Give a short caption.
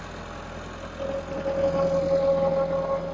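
Massey Ferguson 385 tractor's diesel engine running steadily as it pulls a digger through the soil.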